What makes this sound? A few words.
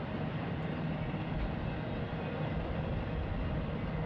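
freight train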